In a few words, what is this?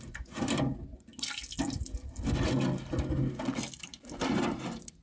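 stirring liquid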